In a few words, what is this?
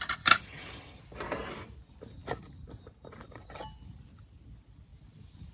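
cookware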